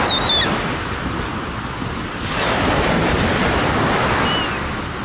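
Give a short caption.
Ocean surf.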